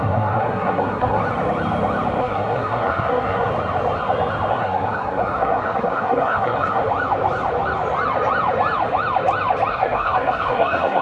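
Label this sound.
siren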